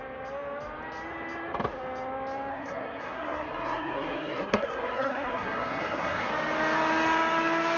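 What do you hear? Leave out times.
Turbocharged Honda Civic engine at full throttle, heard from inside the car. Its pitch climbs through each gear and drops at each upshift several times.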